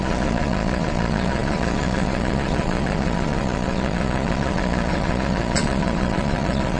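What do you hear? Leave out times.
Crane truck's diesel engine idling steadily, keeping the truck-mounted loader crane powered.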